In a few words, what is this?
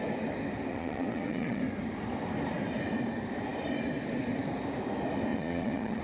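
train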